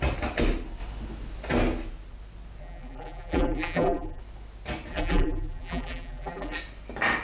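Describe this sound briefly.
A bevel-edge chisel is pushed down by hand, vertically paring the waste from a halving joint onto a board beneath.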